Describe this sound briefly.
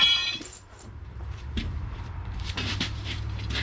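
Scattered sharp metal clanks and knocks from work on a stripped 1955 Chevy body being pried loose from its frame.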